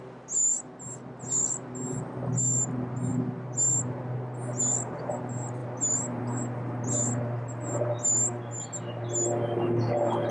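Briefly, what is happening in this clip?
Eurasian wren nestlings begging in the nest.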